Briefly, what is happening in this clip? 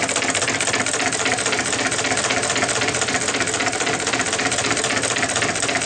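Meccano-built twin-cylinder Stirling engine running steadily with a fast, even clatter of clicks: its displacers landing at each end of their travel, which gives the engine its best performance.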